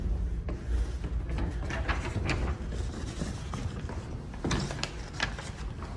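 Footsteps on hard stairs and floor, a few irregular knocks and scuffs over a low steady rumble.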